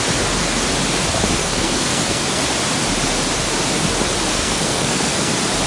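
Tall waterfall's falling water making a steady, even rush of noise.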